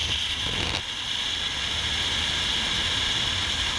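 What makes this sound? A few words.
wind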